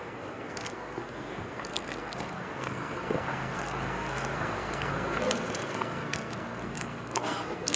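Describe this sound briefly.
A person eating rice and curry: scattered wet clicks of chewing and of handling the food.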